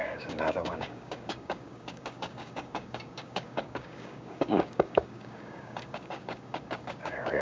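A large flat bristle brush tapping and dabbing against a wet oil-painted canvas, a string of short, irregular taps with a louder flurry about four and a half seconds in. The brush is tapping in small bushes and foliage.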